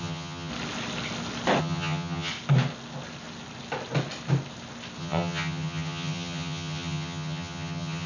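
Thick red sauce simmering in a metal wok: a steady faint sizzle with a cluster of short pops and plops as bubbles burst, the loudest about three seconds in.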